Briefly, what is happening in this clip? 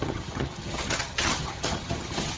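Clear plastic wrapping rustling and crinkling in irregular bursts as a collapsible wire dog cage is handled.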